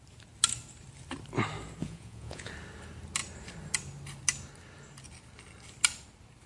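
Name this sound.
clicks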